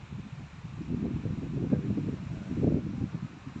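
Typhoon wind buffeting the microphone: a low, gusty rumble that swells about a second in and is loudest around two to three seconds.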